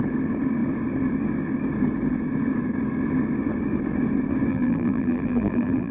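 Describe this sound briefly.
Triumph Tiger 800XC's three-cylinder engine running steadily under way.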